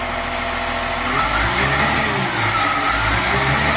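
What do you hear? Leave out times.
Caterpillar 950H wheel loader's C7 diesel engine running with its speed hunting.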